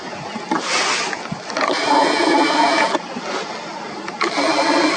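Small camera zoom motor whirring in two short runs of about a second each, starting and stopping abruptly, with a click near the end of the second run.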